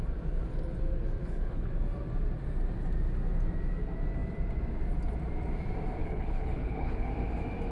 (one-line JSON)
{"title": "Taipei, Taiwan - In the subway", "date": "2012-10-31 19:07:00", "latitude": "25.04", "longitude": "121.51", "altitude": "10", "timezone": "Asia/Taipei"}